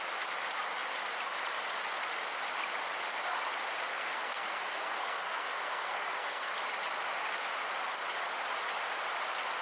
tondaei.de: escalles am meer
Escalles, France, 30 December 2010